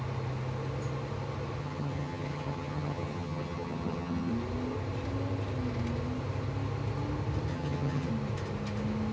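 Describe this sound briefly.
Transit bus engine and driveline running while the bus is under way, heard from inside. A steady low drone sits under a whine that rises and drops back several times, holds a level pitch for a while.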